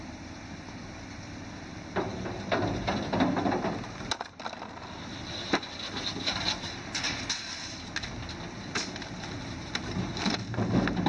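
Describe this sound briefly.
A 1970 Dodge dump truck's engine runs while its hydraulic hoist tips the dump box up, with two loud bouts of noise and sharp clicks as the box rises.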